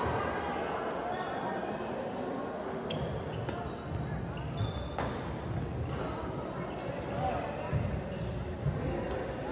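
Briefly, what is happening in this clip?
Badminton rally: repeated sharp racket strikes on the shuttlecock and short sneaker squeaks on the gym floor, echoing in a large hall, over a steady murmur of voices.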